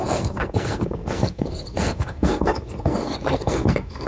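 Handling noise as a camera is set and adjusted on a tripod: light rubbing and scraping with scattered small clicks, and one sharper knock about three and a half seconds in.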